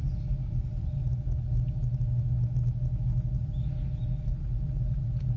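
Steady low rumble of an aerial ropeway cabin travelling along its cable, with a faint steady hum above it.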